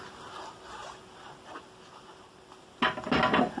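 Near-quiet for about three seconds, then a short flurry of stiff cardstock clicks and taps about three seconds in, the sound of a black card panel being handled and pressed down onto the paper box on a glass cutting mat.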